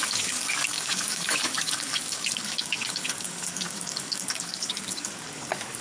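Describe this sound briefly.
Eggs frying in hot oil in a steel wok: the oil sizzles and spits with many small pops.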